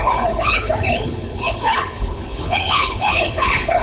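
High-pitched, child-like voices chattering and calling in short, rising and falling cries, with no clear words.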